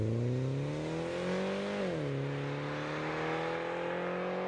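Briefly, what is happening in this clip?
Mini Cooper Clubman S's turbocharged 1.6-litre four-cylinder accelerating hard away.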